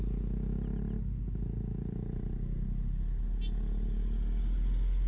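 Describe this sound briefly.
Steady low rumble of wind on the microphone of a moving bicycle, mixed with road and traffic engine noise.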